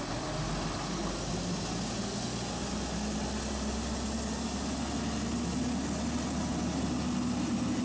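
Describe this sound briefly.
Peterbilt 310 garbage truck's diesel engine idling and revving hard in two long swells, with a sharp knock in between.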